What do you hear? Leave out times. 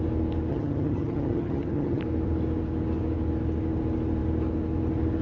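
Orion VII Next-Generation city bus running, heard from inside the cabin.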